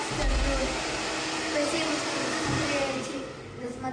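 Handheld hair dryer blowing steadily as hair is brushed through with a round brush; its rushing air drops away about three seconds in.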